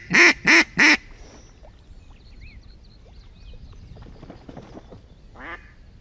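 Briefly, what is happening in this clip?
Live decoy hen duck on the water quacking to lure drakes.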